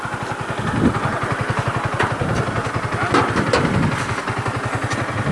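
An engine idling with a steady, even chugging beat of about eleven pulses a second, with two sharp knocks a little past the middle.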